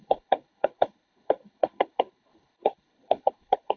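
A stylus tapping and clicking on a tablet's writing surface while handwriting: about fifteen short, faint, irregular taps, roughly four a second.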